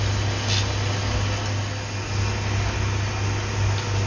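Steady low machine hum, like a motor or fan running, with a brief light click about three-quarters of a second in.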